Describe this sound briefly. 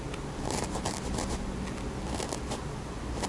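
Felting needle stabbing into wool: crisp pokes that come in irregular clusters, with a pause between groups, over a faint low hum.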